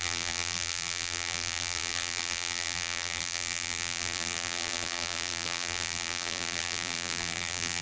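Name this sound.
firework fountain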